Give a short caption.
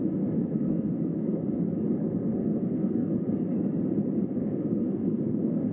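Steady low rumble inside the cabin of an Airbus A320 as it taxis, with engine and rolling noise holding an even level and not yet building toward takeoff power.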